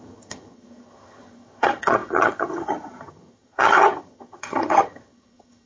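Clicks and knocks of a gel polish bottle and a glass crystal nail-tip holder being set down and picked up on a tabletop. There are a few sharp taps about two seconds in and the loudest knock about four seconds in, over a faint steady hum.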